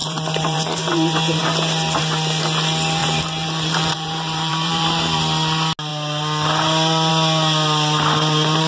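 A steady droning hum with overtones, like a small motor running, with scattered light clicks and knocks over it; the drone drops out for an instant about six seconds in.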